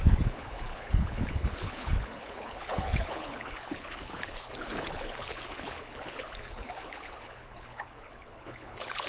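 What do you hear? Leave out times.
Water trickling and splashing around a kayak on a river.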